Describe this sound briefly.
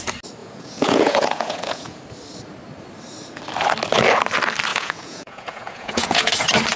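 Car tyre rolling slowly over small objects on asphalt and crushing them, a bell pepper and a plastic toy among them.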